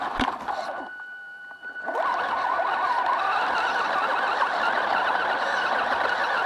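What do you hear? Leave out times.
Electric motor and gearbox of a WLtoys 10428 RC truck whining as it drives over leaf litter and dirt, the pitch wavering with throttle.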